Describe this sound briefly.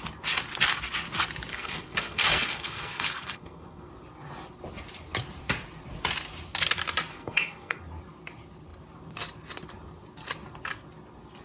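Parchment paper crinkling and rustling as it is handled and smoothed out and dough is pressed onto it by hand.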